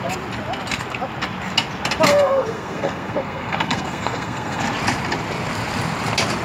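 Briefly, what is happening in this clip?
Indistinct voices of bystanders gathered in the street.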